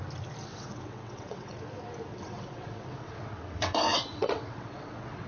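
Warm water poured from a steel tumbler onto grated coconut in a steel mixer jar, then the steel vessels clink and knock together: three sharp knocks, the loudest about four seconds in, then two lighter ones about half a second and a second and a half later.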